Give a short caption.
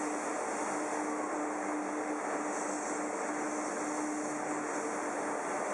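Kobe Municipal Subway 5000-series linear-motor train pulling away from an underground platform.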